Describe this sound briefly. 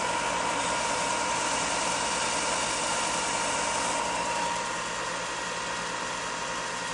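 Bench belt sander with a coarse 60-grit belt switching on and running steadily with a whine.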